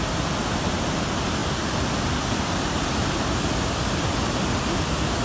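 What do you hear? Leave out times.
Floodwater pouring over a concrete dam spillway and crashing into the churning pool below.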